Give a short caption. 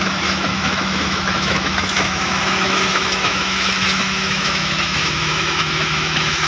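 Steady drone of machinery running at a concrete paver works: an engine or motor with a constant low hum under an even hiss.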